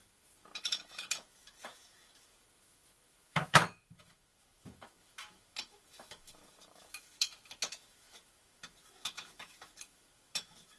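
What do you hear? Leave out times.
Metal hand tools and engine parts clicking and clinking as the engine is taken apart: a steady run of irregular sharp metallic clicks.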